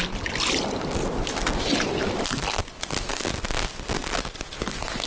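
Water splashing against the side of a kayak, followed by a run of scattered clicks and knocks of fishing gear being handled on the hull.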